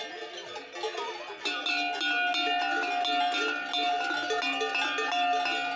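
Cowbells on grazing cows clanking irregularly, ringing at several pitches. From about two seconds in, a bell close by clanks louder and sharper as the cow wearing it tosses its head.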